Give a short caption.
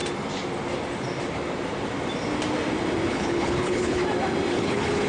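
JR 185 series electric train pulling away and accelerating past.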